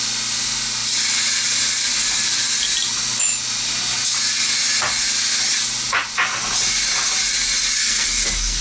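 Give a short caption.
Small electric motor of a bench bead-drilling machine running with a steady hum, its pitch dipping slightly as the bit bores into a wooden ball.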